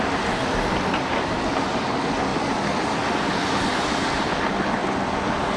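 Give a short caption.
Diesel engines of hydraulic excavators running steadily under load while digging wet mud: a constant heavy-machinery drone.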